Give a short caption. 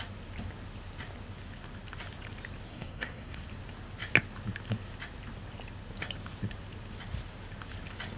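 A cat grooming itself, with soft wet licking clicks of its tongue on its paw and fur.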